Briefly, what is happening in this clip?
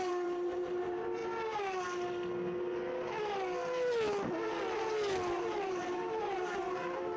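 A pack of Turismo Carretera race cars accelerating together, their engines running at high revs, the pitch stepping down again and again as the drivers shift up through the gears, several cars overlapping.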